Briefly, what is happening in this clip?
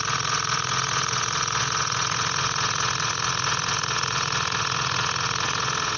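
PM Research Peanut Rider Stirling engine running steadily: an even mechanical hum from the engine turning over.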